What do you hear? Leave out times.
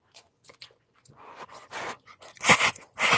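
Someone eating instant ramen noodles: short, irregular chewing and slurping noises.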